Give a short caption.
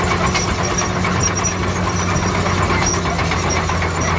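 Shantui bulldozer's diesel engine running steadily as it works.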